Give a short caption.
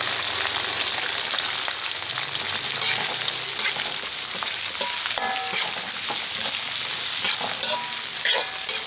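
Spring onions and herbs sizzling in oil in an aluminium wok, stirred with a metal spatula.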